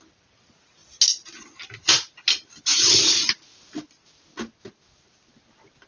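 Sharp clicks of card being set against a paper trimmer, then one short rasping stroke of the trimmer's sliding blade cutting through the card, followed by a few light taps.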